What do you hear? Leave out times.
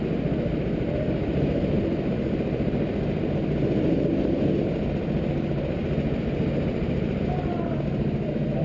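Go-kart engine heard close up from onboard, running at low revs and idling.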